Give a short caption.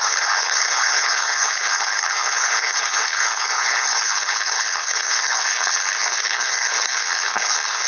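Electric arc welding: the arc burns without a break, laying one continuous weld bead on steel, an even steady hiss.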